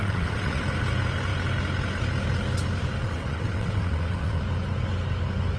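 An engine idling steadily: an even low hum with a light hiss over it.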